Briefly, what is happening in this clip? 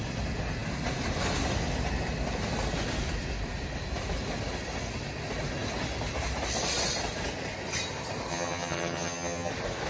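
Freight cars (tank cars and covered hoppers) rolling past close by: a steady heavy rumble with wheels clicking over the rail joints.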